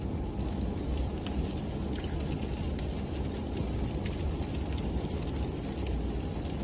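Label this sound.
pickup truck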